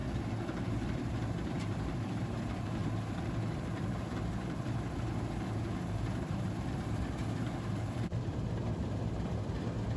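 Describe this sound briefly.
Bizon Super Z056 combine harvester running steadily while harvesting: its diesel engine drones loud and even.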